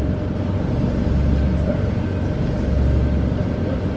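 Scania K94UB bus's rear-mounted nine-litre diesel engine idling, heard from inside the passenger cabin as a steady low drone that swells and eases in a slow beat, with a faint steady high tone above it.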